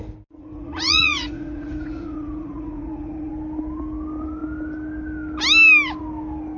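Three-week-old British Shorthair kitten mewing twice, about five seconds apart: short, high-pitched mews that rise and fall. A faint tone wails slowly up and down behind them, over a steady low hum.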